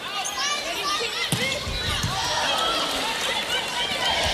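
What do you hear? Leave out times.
Sneakers squeaking over and over on a hardwood volleyball court as players move through a rally, over a steady background of arena noise.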